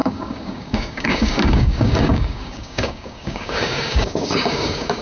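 A series of knocks and thuds from gear being handled and pressed into place in the van's interior, the heaviest cluster about one and a half seconds in.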